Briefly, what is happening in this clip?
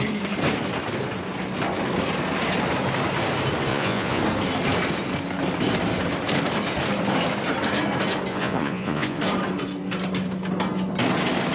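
Scrapyard grapple machine's engine running steadily while its claw grabs and lifts scrap metal out of a small trailer, with repeated metal clanks, knocks and scraping.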